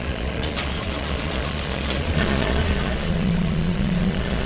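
A motor vehicle engine running, its pitch and loudness stepping up about three seconds in, with a few light clicks about half a second in.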